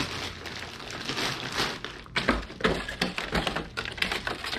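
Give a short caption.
Plastic water bottles crinkling, clicking and knocking as they are pulled from a shrink-wrapped case and set into a clear plastic rack, in a steady run of irregular clicks, clunks and rustles.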